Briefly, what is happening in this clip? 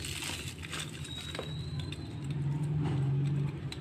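Bubble wrap crinkling and rustling as it is pulled off a Beyblade spinning top, with scattered sharp clicks.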